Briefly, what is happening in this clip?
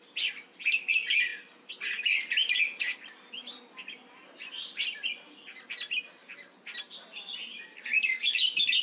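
Red-whiskered bulbul singing.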